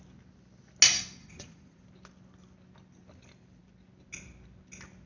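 A person chewing a mouthful of chicken patty with sauce: soft, scattered mouth clicks, with one louder sudden noise about half a second in.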